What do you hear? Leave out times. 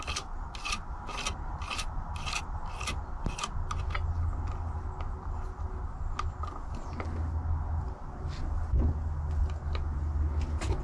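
Metal hand tools working on a mountain bike's suspension linkage during bearing removal and fitting: a hard knock.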